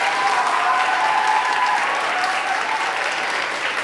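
Audience applauding: many hands clapping in a dense, steady patter, with a faint held tone under it for the first few seconds.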